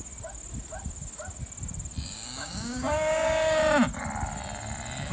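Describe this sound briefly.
Red Devon cattle mooing.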